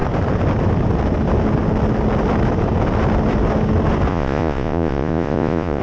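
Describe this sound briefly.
Kawasaki sportbike's inline-four engine running at steady revs under heavy wind rush on the microphone.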